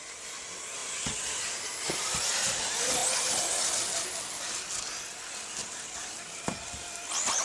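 Radio-controlled off-road buggies running past on a dirt track, their small high-revving motors swelling in loudness about three seconds in and again near the end, with a few sharp knocks.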